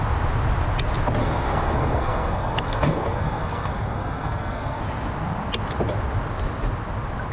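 Wind rushing over the microphone and road rumble from a bicycle on the move, with a few sharp clicks and rattles.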